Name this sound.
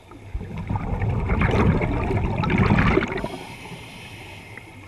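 scuba bubbles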